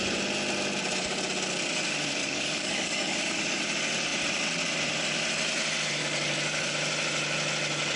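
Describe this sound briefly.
PhilTech V12, a 108 cc liquid-cooled two-stroke glow-plug model aircraft engine, running at idle just after firing up, turning a four-blade propeller.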